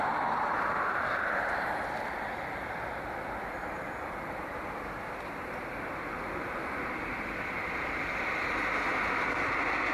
Aleja Piastow, Szczecin, Poland
Tram, bus and passing cars.
24 September 2010, ~23:00